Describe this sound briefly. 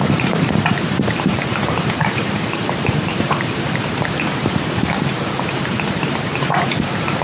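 A domestic cat lapping water from a bathtub faucet spout.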